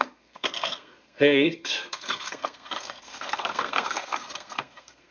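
Small metal sewing-machine presser feet and attachments clinking and rattling as they are handled and set down one by one, with a brief voiced sound about a second in.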